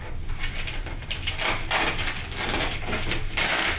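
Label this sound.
packaging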